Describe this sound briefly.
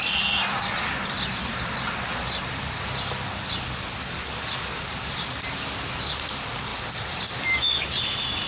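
Songbirds chirping over a steady outdoor hiss.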